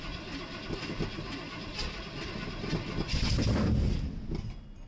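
Chevrolet 454 big-block V8 with a Thumpr camshaft and glass-pack mufflers, running loud and uneven just after a cold start. It swells briefly louder about three and a half seconds in, as if revved.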